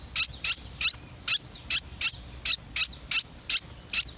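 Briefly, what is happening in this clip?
Stripe-throated bulbul nestling begging for food.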